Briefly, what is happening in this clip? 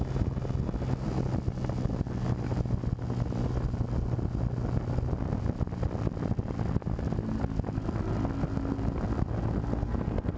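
Yamaha YZF-R125's 125 cc single-cylinder four-stroke engine running steadily under way, with heavy wind rush on the microphone.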